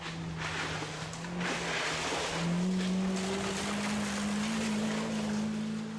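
1.5-litre front-wheel-drive Mazda 2 (Demio) rally car driving past on a dirt forest stage: its engine note steps up about halfway through and keeps climbing as it accelerates away, with a loud rush of tyres on the loose surface in the first half.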